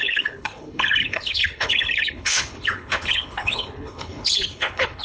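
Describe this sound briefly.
Budgerigar chattering: a near-continuous stream of quick chirps, clicks and warbles, with a few short pauses.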